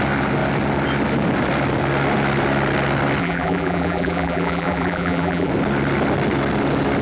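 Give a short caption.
AgustaWestland A109 twin-turboshaft helicopter running on the ground with its rotor turning, ready for lift-off. It is a steady, loud sound: a low rotor and engine hum under a thin, high turbine whine.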